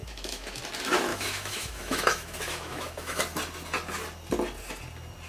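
A plastic Märklin 7286 model-railway turntable being worked loose and lifted out of its styrofoam packaging insert: scattered clicks, knocks and scrapes of plastic against foam.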